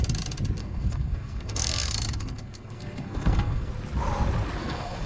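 Wind rumbling on the microphone over the sound of a sportfishing boat at sea, with scattered mechanical clicks and a couple of louder knocks about three seconds in.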